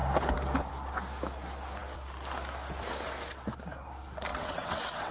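Low, steady hum of an idling vehicle engine, with rustling, clicks and knocks from body-worn camera and clothing movement as the cab is searched. The hum cuts off about four and a half seconds in.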